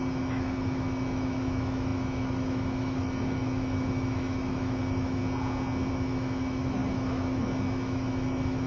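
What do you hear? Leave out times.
Steady electrical-type hum: one constant low tone with a fainter higher one, over an even background hiss, unchanging throughout with no animal sounds standing out.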